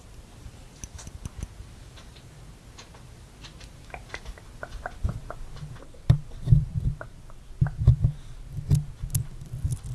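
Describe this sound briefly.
Stickers being pressed onto and peeled off a microphone right at the mic: sticky crackles, scratches and sharp clicks, with low thumps of hands handling the mic.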